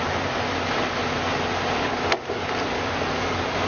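Log loader running steadily, its diesel engine and hydraulics working as the grapple reaches into a deck of logs, with a single sharp knock a little over two seconds in.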